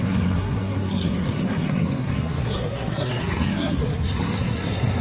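Main battle tank's engine and tracks giving a steady low rumble as it drives over a dirt course, with short high chirps scattered over it.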